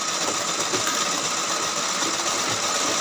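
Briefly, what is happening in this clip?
Pico sewing machine running steadily, stitching a rolled picot edge along red cloth.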